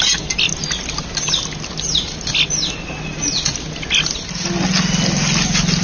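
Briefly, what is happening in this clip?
Hands washing raw chicken pieces in a steel bowl of water: splashing, squelching and dripping as the pieces are stirred, lifted and squeezed.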